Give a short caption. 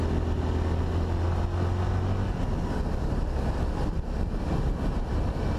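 Honda XRE300's single-cylinder four-stroke engine running steadily under way on a dirt road, its low note easing and picking up a few times with the throttle, under a constant rush of wind and road noise.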